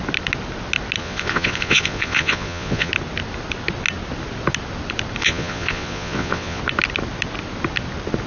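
Raindrops tapping on a GoPro camera's housing: irregular sharp ticks, a few loud ones among many faint.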